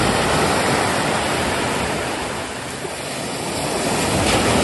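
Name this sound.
wind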